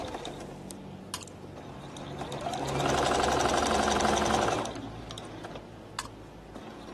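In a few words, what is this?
sewing machine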